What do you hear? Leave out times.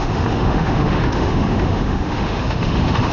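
Wind buffeting an action camera's microphone during a mountain bike ride on dirt singletrack, with the rumble of tyres on the trail and a few light rattles.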